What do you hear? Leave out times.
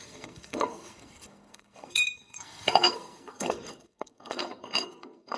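Steel axle bolt with a washer being slid through a brush hog tailwheel's fork and new hub.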